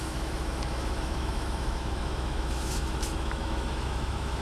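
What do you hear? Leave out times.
Bucket truck's engine running with a steady low rumble.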